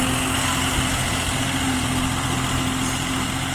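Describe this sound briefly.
Yanmar B32 mini excavator's diesel engine running steadily while it digs, its pitch dipping briefly a few times under load.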